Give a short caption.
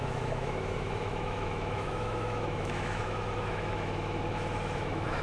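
Ducati Multistrada V4S's 1158 cc V4 engine running steadily at low speed as the bike wades through floodwater, with a constant rush of water and wind noise under it.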